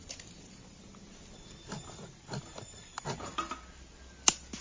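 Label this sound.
water pouring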